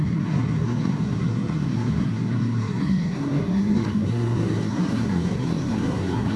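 Honda Civic Type R engine running at low revs, steady at first, then rising and falling in pitch with light blips of throttle from about two and a half seconds in.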